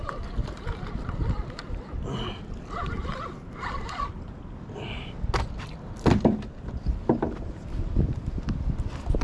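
Wind buffeting the microphone with a low rumble. In the second half come several sharp knocks and thumps as a hooked stingray is hauled over the wooden pier railing and lands on the deck planks.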